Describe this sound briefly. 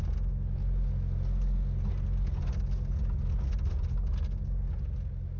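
Bobcat S100 skid-steer loader's diesel engine running steadily with a low hum, heard from inside its cab.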